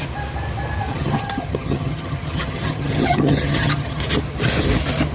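Cardboard packaging rustling and knocking as a high-pressure PCP hand pump is handled and lifted out of its box, with a loud thump shortly before three and a half seconds in and a burst of cardboard scraping a little after five.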